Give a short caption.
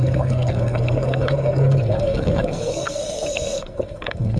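A scuba diver breathing through a regulator underwater.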